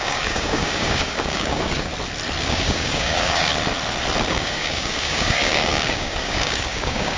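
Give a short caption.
Storm wind buffeting the microphone over the distant drone of many dirt bike engines racing on the sand.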